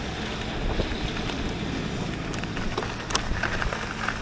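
Wind buffeting the microphone over the rumble of e-mountain-bike tyres rolling along a track, with a few light clicks and one sharp knock a little over three seconds in.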